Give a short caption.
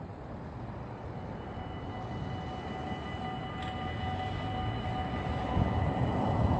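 A vehicle approaching and passing.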